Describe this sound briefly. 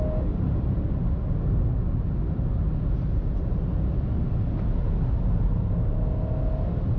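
Mitsubishi Space Star 1.2 MIVEC's three-cylinder petrol engine and tyre noise heard from inside the cabin while driving.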